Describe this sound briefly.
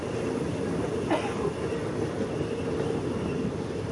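Passenger train running along the line, heard from inside a carriage: a steady low running noise of wheels on rail.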